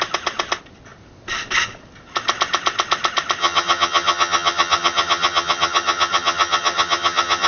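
Airsoft M60 firing full-auto, an even rapid clatter of about nine shots a second. A short burst ends under a second in, two brief noises follow, then a long unbroken burst starts about two and a half seconds in.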